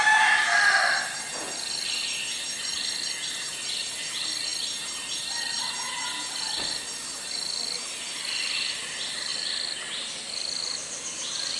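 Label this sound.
rooster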